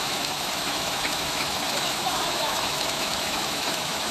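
Torrential rain pouring onto a flooded street: a steady, even hiss.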